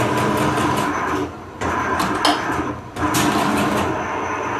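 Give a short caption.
Cutting plotter's motors whirring as it moves a sheet for a family-crest engraving stencil.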